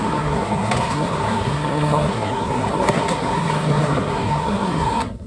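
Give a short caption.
Motorized roller blind lowering.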